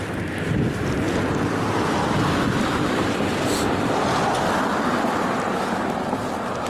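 Road traffic on wet pavement: the tyres of passing cars hiss on the wet road, swelling toward the middle and slowly fading.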